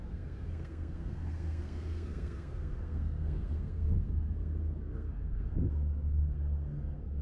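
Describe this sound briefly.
Low rumble of car traffic on the street.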